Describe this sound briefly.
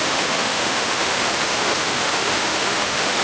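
A steady, even hiss with no rhythm or chuffing.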